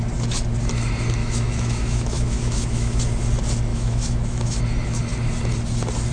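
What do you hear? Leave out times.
Baseball trading cards being flipped and slid one behind another in the hands: a run of soft flicks and short papery slides, heard over a steady low hum.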